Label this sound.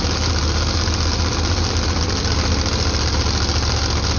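drag car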